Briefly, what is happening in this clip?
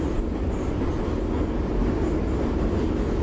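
Metro train running between stations, heard from inside the passenger car: a steady loud rumble of wheels and running gear in the tunnel, with faint high squeals now and then.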